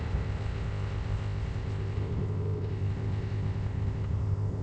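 Al-Ghazi tractor's diesel engine running steadily at low speed while pulling a loaded trailer through mud: a loud, even low drone with a thin steady tone above it.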